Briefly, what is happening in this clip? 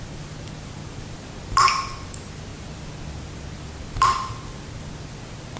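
Water dripping at a steady rhythm.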